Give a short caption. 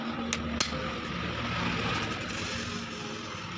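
About a dozen scattered, sharp metal taps, some in close pairs: a screwdriver driven like a punch against the lock nut on a Toyota Kijang's worm steering rack to tighten it after adjustment. A steady low hum runs underneath.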